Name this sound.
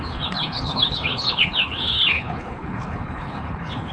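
songbird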